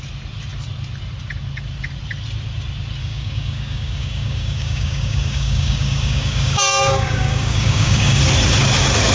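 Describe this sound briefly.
Diesel-hauled express passenger train approaching at speed, its low rumble building.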